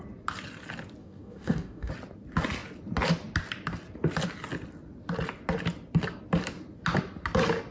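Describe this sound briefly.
A spatula scraping and knocking against a mixing bowl in repeated, irregular strokes as wet pasta and vegetables are scraped out of it.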